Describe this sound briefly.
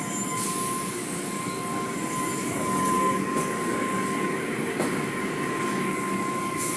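Automatic tunnel car wash running: a steady rush of water spray and cloth mitter strips washing over the vehicle, heard through the car's glass.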